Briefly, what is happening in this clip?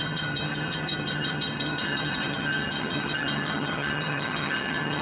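Two Griswold mechanical crossing bells ringing in rapid, steady strokes.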